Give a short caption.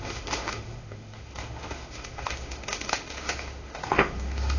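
Plastic snack packet crinkling as it is snipped open with scissors and handled, a scatter of small crackles and clicks.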